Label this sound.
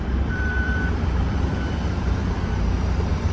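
heavy vehicle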